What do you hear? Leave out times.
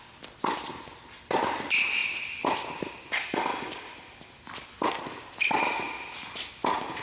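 Tennis balls struck back and forth in a fast net volley rally.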